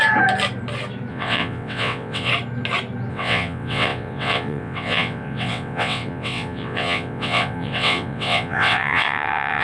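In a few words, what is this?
ice cream churning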